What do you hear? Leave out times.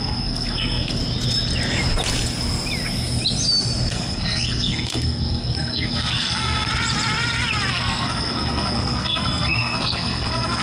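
Outdoor ambience with a steady high-pitched insect drone.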